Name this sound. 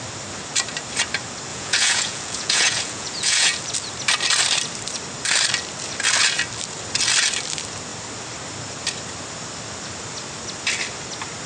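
water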